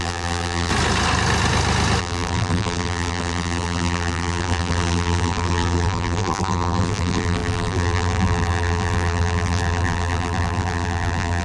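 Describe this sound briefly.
A tractor's engine running steadily while it drives a rear-mounted rotary tiller working the soil between crop rows.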